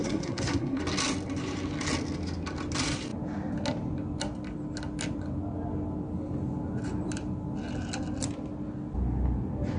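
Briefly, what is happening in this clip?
Steel clock mainspring being worked out of its barrel by hand: scattered light metallic clicks and scrapes of the spring coils.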